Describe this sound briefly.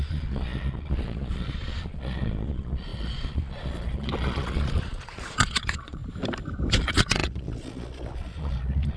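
Water sloshing against a kayak hull and wind buffeting the microphone, a steady low rumble.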